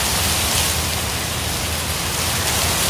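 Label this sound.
water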